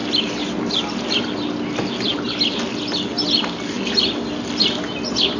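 A small bird chirping repeatedly, short high chirps about two or three a second, over a steady low hum.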